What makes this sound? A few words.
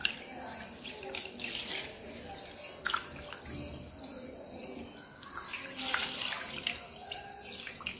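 rice washing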